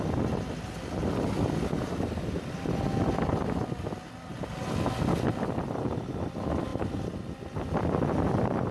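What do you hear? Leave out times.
Mitsubishi six-cylinder diesel engine of a Morooka MST-800E tracked dump carrier running under load as the machine drives and turns on gravel, its tracks rolling over the stones. The level rises and falls as it manoeuvres.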